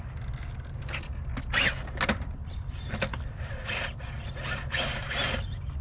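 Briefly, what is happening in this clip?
Vanquish VS4-10 scale RC rock crawlers working over granite rock: small electric drivetrains whining and squeaking under load, with tires and chassis scraping and clicking against the rock.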